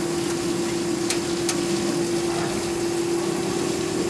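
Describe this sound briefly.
CyberTec UltraTurn UT250 CNC lathe taking cuts under flood coolant.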